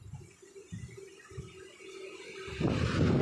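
Wind gusting onto the microphone: a few faint low thumps, then loud low buffeting breaking in suddenly about two and a half seconds in, during a storm at the seafront.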